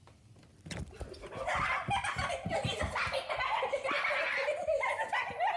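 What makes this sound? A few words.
laughter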